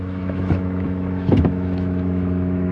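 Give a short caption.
Steady, unchanging hum of an idling engine, with about three light knocks as leather shoes are handled in a plastic tote.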